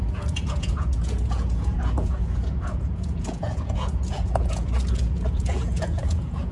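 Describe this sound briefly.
A dog playing fetch with a tennis ball on a concrete floor: many quick, sharp clicks and taps of claws and ball through the whole stretch, over a steady low hum.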